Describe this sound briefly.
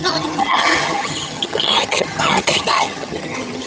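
Monkeys calling.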